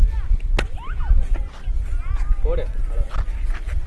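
Men's voices talking close by, half-heard, over a steady low rumble of wind on the microphone, with a few sharp clicks in between.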